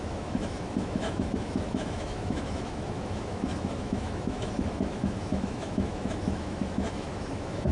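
Fountain pen nib writing Japanese characters on a single sheet of Kokuyo loose-leaf paper: faint, irregular scratching with small ticks as each stroke starts and lifts, called quite scratchy (カリカリ), which the writer puts down to the lone sheet lying directly on the table. A single soft knock near the end.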